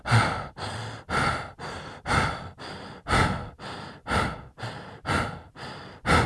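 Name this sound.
breathing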